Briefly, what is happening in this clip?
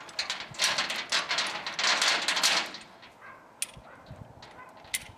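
Ratchet chain load binder being worked to tighten a load chain: its pawl clicks in bursts as the handle is swung back and forth.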